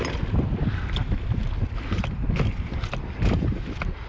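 Mountain bike ridden along a dirt singletrack: tyres rumbling over the trail, frequent clicks and rattles from the bike, and wind buffeting the microphone.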